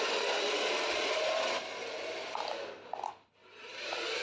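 Remote-control toy Lamborghini Veneno's small electric motor whining, with its tyres running on a laminate floor as it drives off. The sound gets fainter about two seconds in, with three short high tones, and cuts out briefly past the middle before it returns.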